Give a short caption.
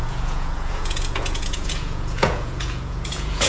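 A BMX bike being wheeled over concrete.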